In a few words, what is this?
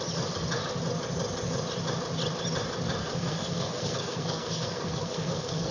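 diesel engine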